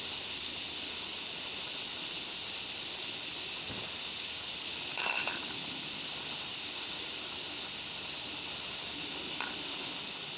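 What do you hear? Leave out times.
Live steam garden-scale locomotive hissing steadily as it lets off steam while standing.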